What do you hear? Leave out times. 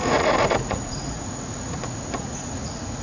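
Steady high-pitched insect chorus from the riverside woods.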